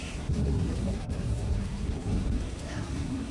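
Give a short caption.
Thunderstorm.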